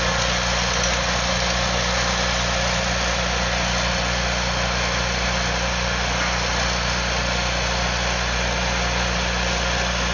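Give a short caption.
Engine-driven welder idling steadily: a constant low engine hum that holds the same pitch throughout.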